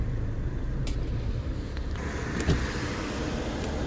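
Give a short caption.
Car engine idling at a standstill, a steady low rumble.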